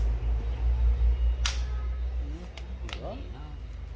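A low engine rumble that fades away about two and a half seconds in, with a few sharp clicks as a cordless drill's plastic switch and collar are worked by hand.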